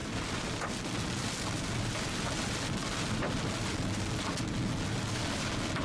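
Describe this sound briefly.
Heavy rain pelting the roof and windshield of a moving car, a steady dense hiss with a low rumble underneath.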